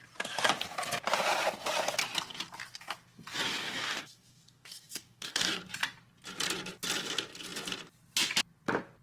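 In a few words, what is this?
plastic sprues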